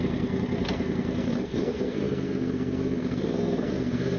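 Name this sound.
motorcycle engine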